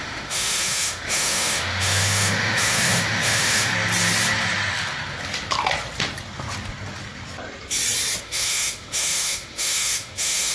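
Aerosol can of Plasti Dip spraying in short, even bursts. There is a run of about seven quick squirts, a pause of about three seconds, then another run of about six near the end, as a coat is laid on a car emblem.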